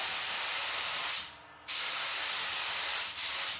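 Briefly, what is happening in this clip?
Iwata Airgunza spray gun with a 1.3 mm nozzle hissing as compressed air atomises clear coat onto a car body. The hiss runs in long steady passes, broken several times by short gaps where the trigger is let go.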